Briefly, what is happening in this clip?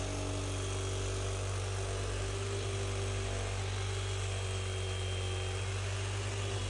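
Porter-Cable corded jigsaw running continuously as its blade cuts around the top of a 55-gallon plastic drum.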